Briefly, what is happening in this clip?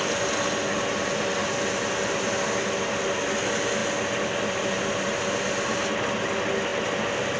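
Metal lathe running steadily with a spinning steel sleeve, a steady machine hum.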